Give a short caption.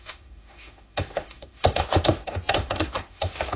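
Typing on a computer keyboard: fast runs of key clicks.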